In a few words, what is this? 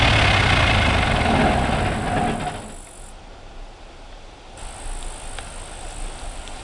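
tank engine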